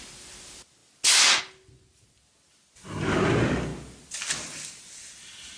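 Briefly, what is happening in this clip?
Rubbing, scraping and small knocks of handling on a wooden workbench.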